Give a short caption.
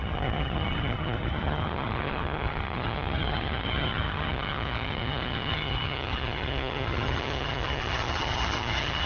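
Boeing 777-300 airliner's jet engines on landing approach.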